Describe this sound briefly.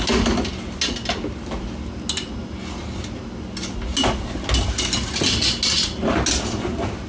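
A fish tape being fed by hand from its reel into a hole in a tubular roll cage, with irregular scraping, clicks and rattles of the tape and its reel.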